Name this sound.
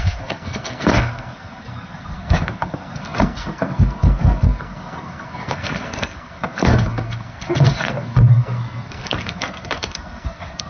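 thumps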